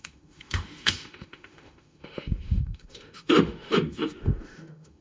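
A hand gripping and working a loose, worn rear strut dampener on a 2006 Ford Mustang, which scrapes and rubs in its mounts with a few sharp knocks in several short, irregular bursts.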